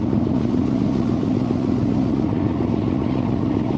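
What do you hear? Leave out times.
A lake cruise boat's engine running steadily, a low, even drone, with water and wind noise over it.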